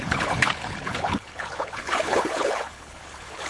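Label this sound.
water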